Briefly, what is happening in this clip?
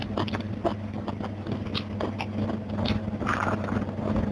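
Close-miked eating sounds: wet chewing and irregular sharp crunches of crisp food, such as fried fish and raw young eggplant, over a steady low hum.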